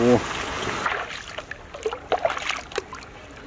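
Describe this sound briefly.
Water in a shallow stream trickling.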